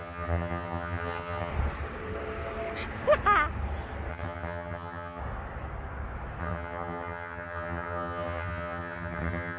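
A puppy gives one short whimper that rises and falls about three seconds in, over a steady low rumble.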